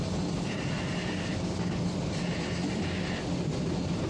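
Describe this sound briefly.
Inside a moving R160B Siemens subway car: a steady loud rumble of wheels and running gear on the track, with clickety-clack from the rails.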